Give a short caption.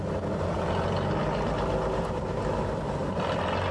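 Tatra 813 8x8 truck's diesel engine working under load as it climbs over rough mud ground, the revs rising and falling.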